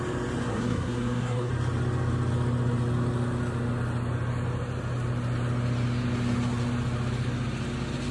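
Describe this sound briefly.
Riding lawn mower engine running steadily.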